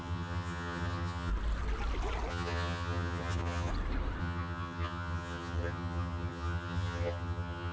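Outdoor ambience: a steady low wind rumble with a few faint bird calls scattered through it.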